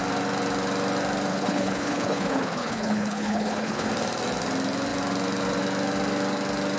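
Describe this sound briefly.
Briggs & Stratton 3.75 hp push-mower engine running again on its newly replaced ignition coil.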